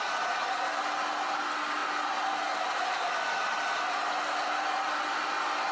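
Handheld electric heat gun running steadily, its fan blowing a rush of hot air, with a faint steady hum beneath it.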